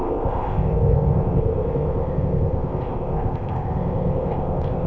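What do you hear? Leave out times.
Car driving, heard from inside: a steady low rumble of road and wind noise.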